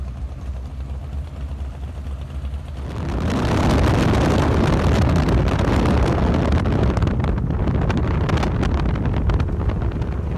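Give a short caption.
Outboard-powered speedboats running at speed across the water.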